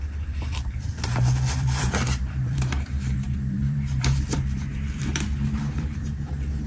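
Paper banknotes rustling faintly as a handful of US bills is sorted and counted by hand, with scattered soft crisp ticks of the notes being flicked and shifted, over a low steady hum.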